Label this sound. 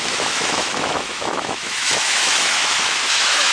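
wind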